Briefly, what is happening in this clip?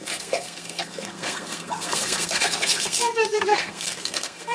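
A kitchen knife cuts through baked flatbread crust on a metal baking tray with crisp crunching and scraping.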